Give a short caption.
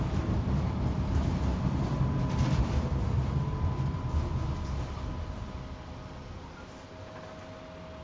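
Tram running on its rails: a steady low rumble and rattle of wheels and running gear.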